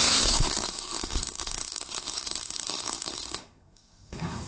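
MIG welding arc crackling as a corner weld is run on a steel angle-iron frame, loudest as the arc strikes. It cuts off suddenly about three and a half seconds in.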